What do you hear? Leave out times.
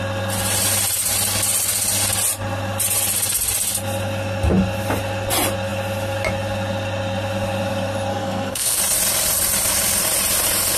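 Motor-driven sanding disc spinning with a steady hum.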